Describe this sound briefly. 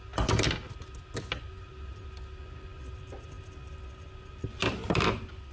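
A small metal pick scraping and clicking inside the reservoir of a freshly painted motorcycle brake master cylinder, in short handling clusters.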